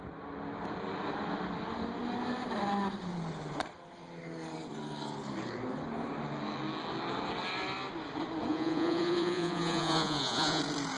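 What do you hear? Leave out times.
Vintage race cars' engines at speed on the track, several at once, their pitch climbing as they accelerate and sweeping down as they go past.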